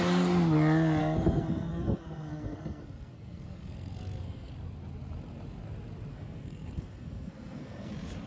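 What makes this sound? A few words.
vehicle engine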